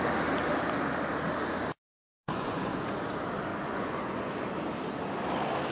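Steady traffic and road noise, an even rushing hiss with no distinct events. The sound drops out completely for about half a second, about two seconds in.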